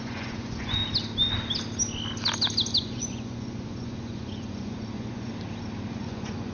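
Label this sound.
bird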